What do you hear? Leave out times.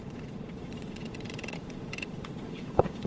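Small handling noises on a tabletop.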